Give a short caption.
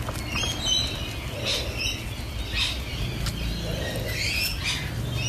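Birds chirping.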